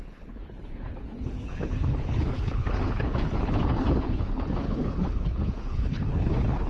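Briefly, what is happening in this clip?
Mountain bike ridden fast down a trail: wind buffeting the microphone over tyre noise and the rattle of the bike on rough ground.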